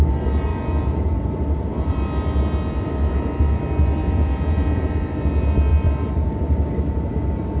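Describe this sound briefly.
Model train running along the layout track, heard from a camera riding on one of its cars.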